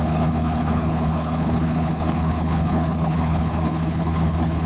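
Engine of a Starcraft 6x6 ATV running steadily while cruising at about 22 mph, a constant low engine note with no change in pitch.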